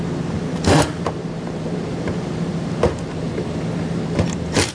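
Cordless drill-driver with a T15 Torx bit running steadily, backing out the screws that hold a car's taillight. A few sharp clicks and knocks cut through it, the loudest about a second in.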